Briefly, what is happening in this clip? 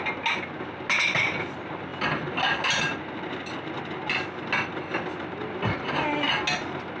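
Dishes and utensils clattering and clinking on a kitchen counter as things are laid out: a string of irregular sharp knocks and clinks, some ringing briefly.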